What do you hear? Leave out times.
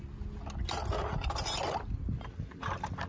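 Small steel parts being lifted out of a basin of water and laid on a cloth.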